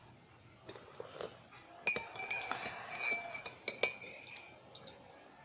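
A metal spoon clinking against a ceramic mug. A sharp clink about two seconds in rings on briefly, with lighter taps a second in and around four seconds in.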